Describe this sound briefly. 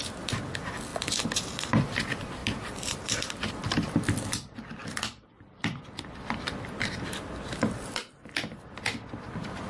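Plastic mid-frame of a Xiaomi power bank 3 Pro creaking and cracking as it is forced by hand off a battery held by extremely strong adhesive, with irregular sharp clicks and tearing crackles and two short breaks.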